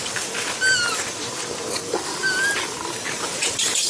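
Two short, high calls from a macaque: the first about a second in falls slightly in pitch, the second a little past halfway rises. A few dry clicks or rustles come near the end.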